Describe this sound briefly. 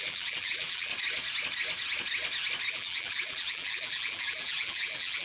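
Ornithopter's tiny 7x16 mm brushed motor and 1:140 micro gear train driving the transverse flapping mechanism and film-covered wings on a hand-held bench test.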